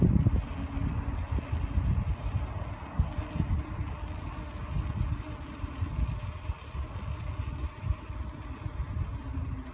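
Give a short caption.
Wind buffeting the phone's microphone.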